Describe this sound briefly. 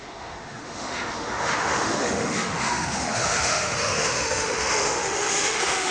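Business jet on landing approach flying low overhead.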